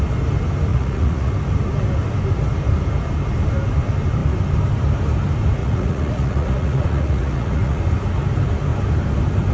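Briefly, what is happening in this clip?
Steady low rumble with a hiss over it, unchanging throughout: the ambient noise inside a parked Boeing 777X flight deck.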